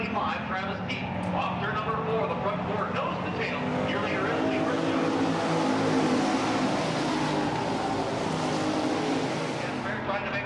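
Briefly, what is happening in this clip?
Dirt-track stock cars racing around the oval, their engines rising and falling in pitch as they accelerate and lift.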